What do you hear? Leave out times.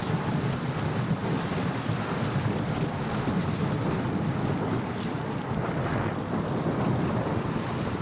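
Wooden side-friction roller coaster train rumbling steadily along its wooden track, heard on board, with wind buffeting the microphone.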